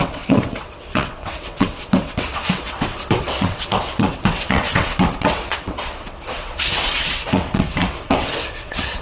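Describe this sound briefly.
Noodle dough being worked by hand on a floured countertop.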